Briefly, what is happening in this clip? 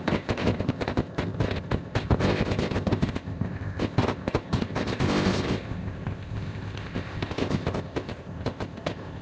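Fireworks display: aerial shells bursting in a dense, continuous barrage of overlapping bangs.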